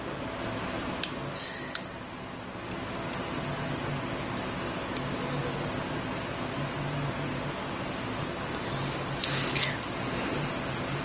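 Small sharp clicks of metal tweezers working a tiny antenna cable connector inside an opened iPhone 5, over a steady low hum. A sharper pair of clicks about nine and a half seconds in is the connector snapping onto its socket on the logic board.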